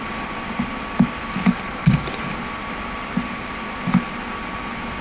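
Computer keyboard keystrokes and clicks, about seven separate taps spread over a few seconds, the loudest a little past one and a half seconds in.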